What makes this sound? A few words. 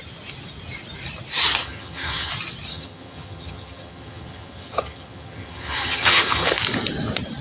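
plastic bag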